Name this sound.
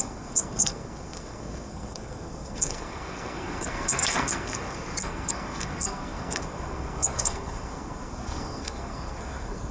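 songbird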